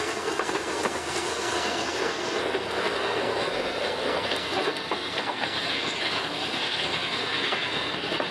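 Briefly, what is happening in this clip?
Narrow-gauge train rolling through a rail yard.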